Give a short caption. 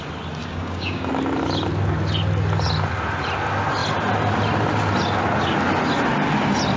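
A cat chewing a vole, crunching through its bones, over the repeated short high chirps of small birds.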